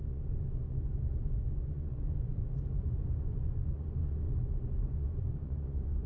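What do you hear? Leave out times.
Steady road and engine noise inside a car's cabin at cruising speed, a low even rumble of tyres and engine, with faint light ticks now and then.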